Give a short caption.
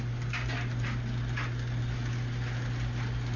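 Model train running on its track: a steady low hum with a few faint clicks.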